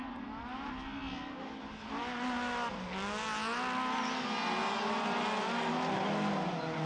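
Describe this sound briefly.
Rallycross car engines revving hard as the cars race past, the pitch repeatedly climbing and dropping through gear changes and lifts.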